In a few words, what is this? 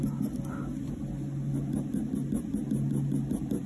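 pencil on paper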